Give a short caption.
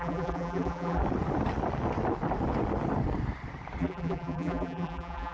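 Wind buffeting the microphone over a low, uneven rumble of vehicle engines, with scattered knocks.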